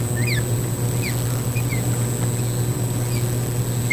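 Marker tip squeaking faintly on a glass lightboard as a row of short tick marks is drawn: about half a dozen brief squeaks, each sliding in pitch, over a steady low hum.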